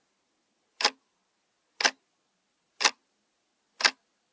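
Clock-like ticking, one short tick a second, six ticks over silence.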